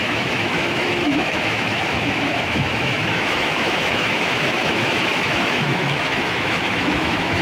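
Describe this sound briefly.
Steady heavy rain pouring down, an even hiss.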